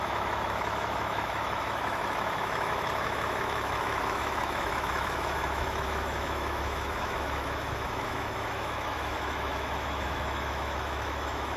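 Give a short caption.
Volvo FH 460 truck's 13-litre straight-six diesel engine idling steadily, with a deep drone that swells and eases a little.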